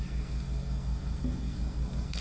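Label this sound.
hum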